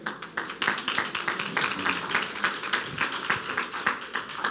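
Congregation clapping, many hands applauding in a dense, irregular patter.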